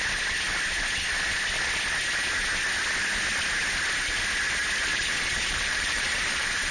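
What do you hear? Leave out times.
Steady rushing hiss of wind and a snowmobile running at speed.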